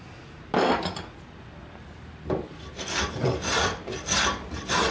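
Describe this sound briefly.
A few knocks as the rafter is clamped in the bench vise.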